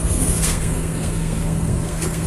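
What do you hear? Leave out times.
Steady low hum over a rumble inside a double-deck passenger train carriage.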